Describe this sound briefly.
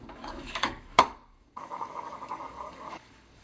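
Keurig single-serve coffee maker brewing into a glass of ice.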